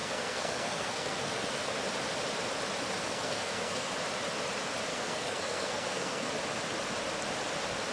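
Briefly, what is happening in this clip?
Steady rush of water pouring over a low weir and running through a shallow, rocky stream.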